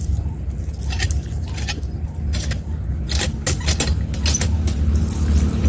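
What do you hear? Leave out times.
Road traffic: three vehicles pass one after another, each swelling and fading, over a steady low hum. Before them comes a run of light clicks and rattles.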